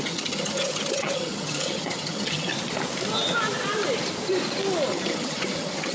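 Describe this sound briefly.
A BMX bike's freewheel ticking rapidly and faintly as it rolls off.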